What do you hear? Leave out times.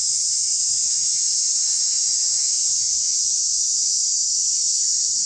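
Steady, high-pitched drone of a forest insect chorus, unbroken and unchanging.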